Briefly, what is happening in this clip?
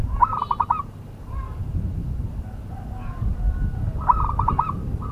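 Zebra dove (perkutut) cooing.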